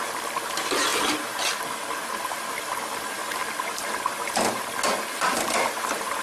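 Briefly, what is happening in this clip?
Liquid at a rolling boil in a large aluminium pot, a steady bubbling hiss.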